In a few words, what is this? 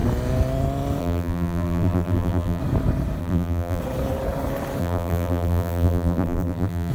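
motorcycle exhaust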